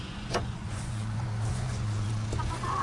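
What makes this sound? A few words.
chicks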